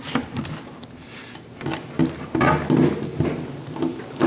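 Knife tip used as a screwdriver, scraping and clicking in the head of a stuck screw on a netbook's metal screen hinge, in a string of short, irregular clicks.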